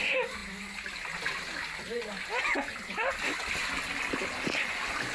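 Water running and splashing over metal basins at an outdoor water pipe, with short bursts of voices over it and a single sharp knock near the end.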